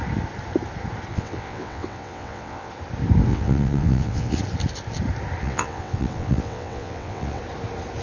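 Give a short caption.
Wind buffeting the microphone outdoors.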